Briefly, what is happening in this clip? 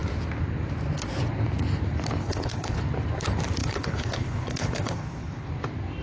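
Small sharp clicks and taps of metal and plastic as a laptop's screen hinge and frame are handled and worked on with hand tools, over a steady low rumble.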